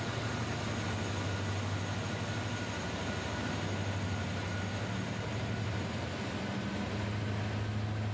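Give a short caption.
Class 66 diesel-electric freight locomotive pulling away under power: a loud, deep engine drone with a whine that climbs steadily in pitch as it accelerates.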